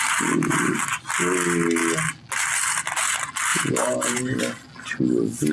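Loose plastic LEGO bricks clattering and rattling as a hand sifts through a paper bowl of pieces, a thick run of small clicks, with brief low voice sounds a few times in between.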